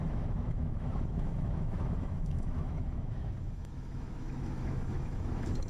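A moving van's engine and tyre noise heard inside the cab: a steady low rumble.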